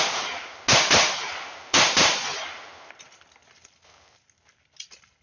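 Six 9mm shots from a Walther PPQ SC subcompact pistol, fired as three quick double taps about a second apart, each pair ringing out with a trailing echo.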